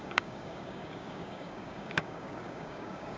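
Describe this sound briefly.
Steady low rumble of a distant electric freight train approaching, broken by a few sharp clicks.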